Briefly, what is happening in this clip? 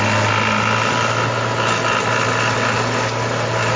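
New Holland T6050 tractor's diesel engine running steadily under load, driving a rear-mounted rotary tiller through tall vegetation.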